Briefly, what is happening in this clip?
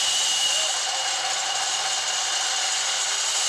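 Sawmill band saw ripping lengthwise through a large log as it is pushed along the table by hand: a steady high whine over a rushing cutting noise that grows louder and eases off several times.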